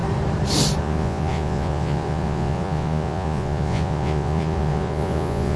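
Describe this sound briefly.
Steady low hum of kitchen ventilation.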